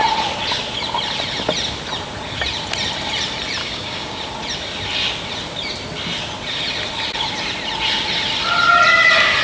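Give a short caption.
Dry-forest ambience: a steady chorus of birds and insects.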